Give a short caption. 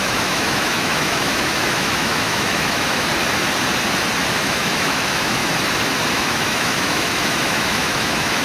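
Steady, unbroken rush of flowing river water.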